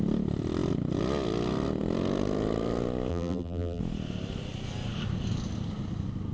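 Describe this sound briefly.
Kawasaki KLX/D-Tracker's single-cylinder four-stroke engine being ridden, its revs rising and falling again and again, heard from on board the bike.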